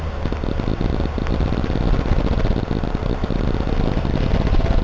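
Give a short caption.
Hens pecking and scratching at soil close to the microphone.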